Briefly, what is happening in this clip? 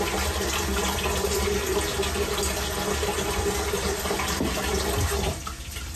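Kitchen tap running into a stainless-steel sink.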